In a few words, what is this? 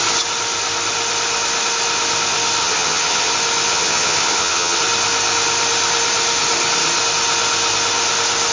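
belt grinder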